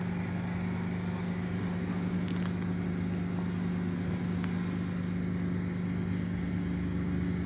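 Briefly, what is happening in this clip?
Cabin noise of an articulated city bus on the move: a steady hum from the drive over rolling and road noise.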